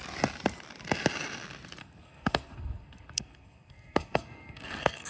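Fireworks going off: a string of sharp cracks and bangs at irregular intervals, several a few tenths of a second apart, over a low rumble.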